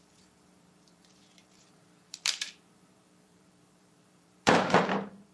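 Low room tone with a faint hum, a brief crinkle of thin plastic wrap about two seconds in, then a sudden loud thump near the end.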